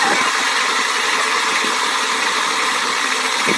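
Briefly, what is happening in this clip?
A steady hiss with a faint hum, broken by about six brief dropouts.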